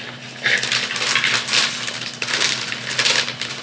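Plastic zip-top bag rustling and crinkling in a series of short bursts as thick donut batter is spooned into it with a utensil.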